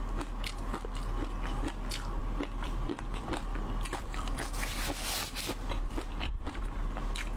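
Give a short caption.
Close-miked mouth sounds of someone eating spicy shrimp.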